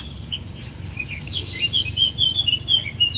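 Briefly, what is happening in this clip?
Small birds chirping and singing throughout.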